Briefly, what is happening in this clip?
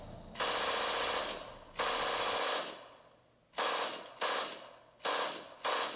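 A series of sudden, harsh bursts of hissing noise.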